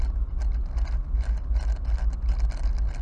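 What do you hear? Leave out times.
Car driving slowly, heard from inside the cabin: a steady low road and engine rumble with frequent irregular clicks and rattles over it.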